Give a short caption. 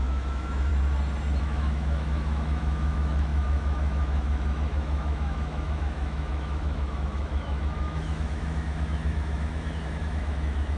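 Diesel multiple unit pulling away from the platform, its engine giving a steady low rumble with a faint whine that slowly drops in pitch as it moves off.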